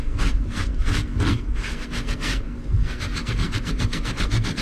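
Carpet pile being scrubbed by hand with a small pad in quick, rhythmic back-and-forth strokes, about four or five a second, agitating an acidic rust and hard-water remover into the stain.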